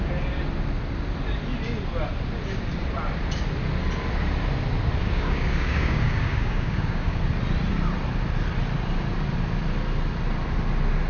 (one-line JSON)
{"title": "Zhongshan Rd., 礁溪鄉六結村 - walking on the Road", "date": "2014-07-26 18:56:00", "description": "Traffic Sound, walking on the Road, Various shops sound, Tourist, The sound of a train traveling through the neighborhood\nSony PCM D50+ Soundman OKM II", "latitude": "24.83", "longitude": "121.77", "altitude": "13", "timezone": "Asia/Taipei"}